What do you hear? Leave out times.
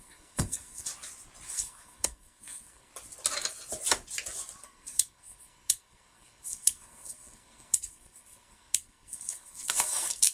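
Trading cards and their packaging handled on a desk: scattered clicks and taps as cards and a box are picked up and set down.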